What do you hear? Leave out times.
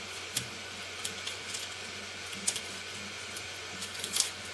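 Pieces of tape being pressed down onto the corners of a paper sheet on a CNC router bed: light crinkling of tape and paper with a few sharp clicks, over a faint steady hum.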